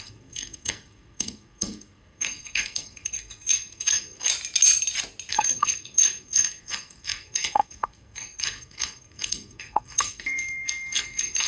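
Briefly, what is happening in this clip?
Rusty pipe wrench worked by hand: a run of small metallic clicks and scrapes as the knurled adjusting nut is turned and the hook jaw slides out.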